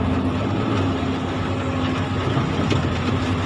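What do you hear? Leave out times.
Komatsu excavator's diesel engine running steadily with a low hum, heard from inside the operator's cab while the machine works.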